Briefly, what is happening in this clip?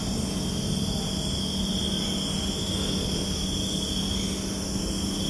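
Night chorus of crickets, a steady high-pitched shrill, over a low steady hum.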